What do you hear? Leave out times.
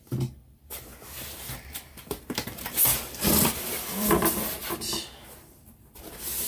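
Hands opening a cardboard subscription box.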